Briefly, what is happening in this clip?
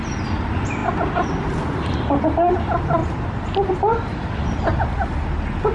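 White hens clucking.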